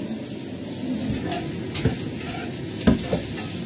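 Food sizzling in a hot pan while being stirred, with a metal utensil clanking against the pan a few times, the loudest about three seconds in.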